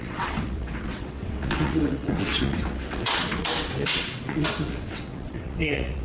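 LED lightsaber blades swinging and clashing in a fencing bout, in a quick run of three or four sharp hits about two and a half seconds in, with scattered lighter sounds around them.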